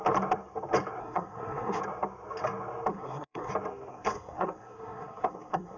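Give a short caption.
Sewer inspection camera's push cable being pulled quickly back up a roof vent pipe.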